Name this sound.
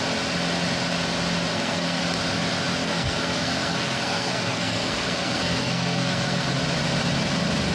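mechanical hum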